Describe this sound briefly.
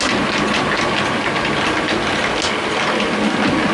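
OO gauge model trains running on the layout: small electric motors give a steady whine while the wheels click irregularly over rail joints and points.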